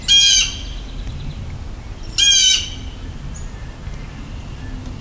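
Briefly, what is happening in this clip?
Wild birds calling.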